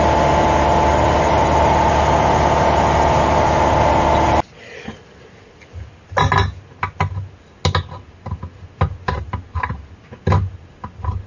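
A steady mechanical hum that stops abruptly, followed by a series of sharp metallic clinks and knocks as oxygen sensors are handled and test-fitted into the steel bungs of an exhaust pipe, the loudest knock about halfway through.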